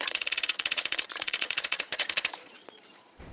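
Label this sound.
ratchet wrench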